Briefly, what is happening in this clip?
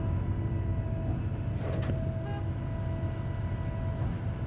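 Concrete boom pump truck running and pumping concrete, its engine and hydraulics droning steadily.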